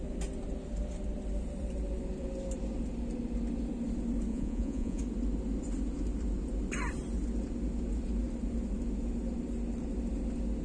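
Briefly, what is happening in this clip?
Jet airliner cabin noise while taxiing: the engines hum steadily at low power over a continuous low rumble.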